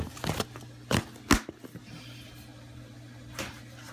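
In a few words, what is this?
plastic tub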